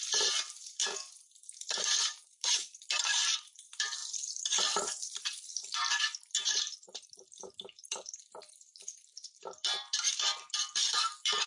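Metal spatula stirring and scraping the bottom of a metal pot as onion, garlic and green chilies fry in oil, in repeated irregular strokes over a sizzle. It cuts off suddenly near the end.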